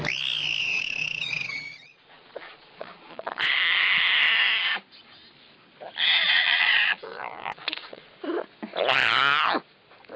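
A bottlenose dolphin whistling and squealing in high, pitched calls. Then big-cat cubs crying in three loud, high-pitched calls, each about a second long, the last wavering in pitch.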